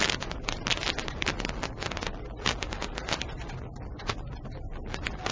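ASK 21 glider rolling out on its wheel over a grass strip, with a low rumble and rattling knocks as the airframe bumps over the ground. The knocks come thick and fast at first and thin out as the glider slows.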